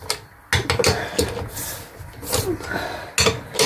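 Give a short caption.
Lug nuts being snugged onto a car wheel with a hand tool: a string of irregular, sharp metallic clicks and clacks.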